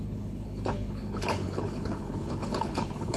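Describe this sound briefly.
Mini excavator's diesel engine running steadily.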